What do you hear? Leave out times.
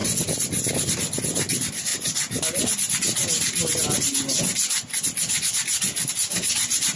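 Sandpaper scraping back and forth in quick strokes over the rusted rotor (armature) of a starter motor, scouring off rust and dirt.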